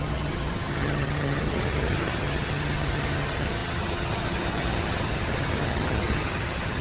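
Diesel trucks passing close by on a road: a steady low engine rumble mixed with tyre and road noise. It swells a little in the middle as a container truck goes by.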